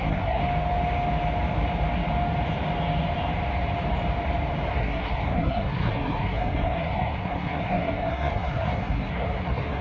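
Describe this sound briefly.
Running noise inside a moving train: a steady rumble from the wheels on the track.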